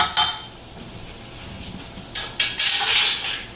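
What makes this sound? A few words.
measuring spoon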